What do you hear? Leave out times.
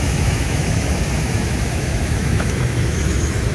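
Steady wind buffeting the microphone over the sound of sea surf, an even rushing noise heaviest in the low end.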